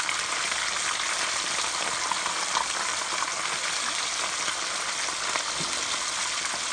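Whole butterfish deep-frying in hot oil in a pan: a steady, dense crackling sizzle of oil bubbling around the fish.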